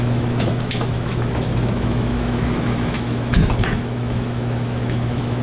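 Steady low hum and hiss of room noise, with a few light clicks and a door shutting with a knock about three seconds in.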